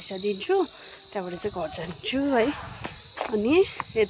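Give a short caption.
Steady, high-pitched chorus of insects shrilling in the trees, with a person's voice rising and falling over it.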